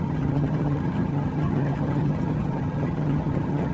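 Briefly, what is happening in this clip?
Boeing 767-300ER cabin noise on the landing approach: the steady low rumble of the jet engine and airflow, heard from a seat beside the wing.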